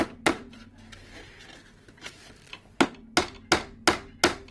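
Hammer driving a small nail through 12 mm MDF into the edge of a side panel. It strikes twice sharply at the start, taps lightly twice after a pause, then strikes five times quickly, about three a second.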